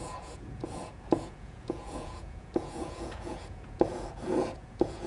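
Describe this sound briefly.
A pen writing a word on an interactive whiteboard: a series of short scratching, rubbing strokes.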